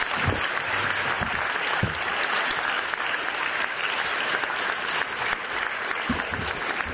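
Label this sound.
applause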